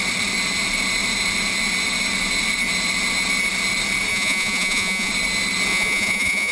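Turbine engine running with a steady high whine over a rushing roar; the whine dips slightly, then starts to rise near the end.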